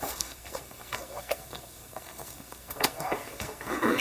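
Close-miked mouth sounds of a man chewing a mouthful of rice and braised dried pollack: soft wet smacks and clicks, a little louder about three seconds in.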